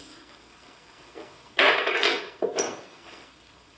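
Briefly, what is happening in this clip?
Knocks and clatter from hand-handling metal parts and tools during disassembly.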